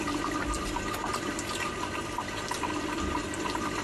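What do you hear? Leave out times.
Steady trickle of water from a fish-tank filter, with fixed background hum.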